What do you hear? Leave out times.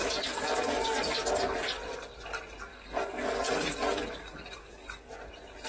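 Teeth being brushed with a toothbrush.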